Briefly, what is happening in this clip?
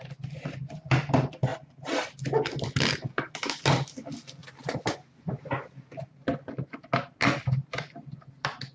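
Cardboard hockey card box being opened by hand and a metal tin slid out of it: a run of short crackles, scrapes and taps.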